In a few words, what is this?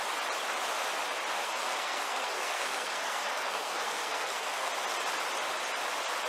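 river rapids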